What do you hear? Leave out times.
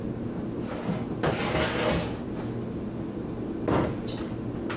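Pots and pans being handled on a kitchen stove: a short scraping rustle.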